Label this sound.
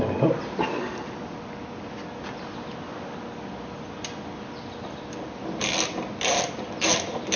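ratchet wrench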